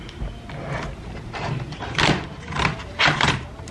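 Laptop keyboard and palmrest handled while the keyboard is set in place and its ribbon cable fed into the connector: a string of light plastic clicks and knocks, the loudest about two seconds in and a close pair a little after three seconds.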